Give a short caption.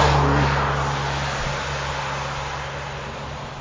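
A car passing by on the road.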